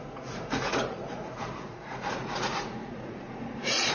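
Handling noise from moving computer cables and equipment: a few faint knocks and rubs, then one sharp, louder knock near the end.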